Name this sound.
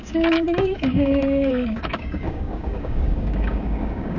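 singing voice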